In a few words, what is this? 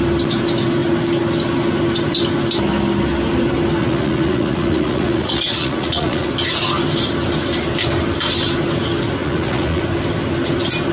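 frying food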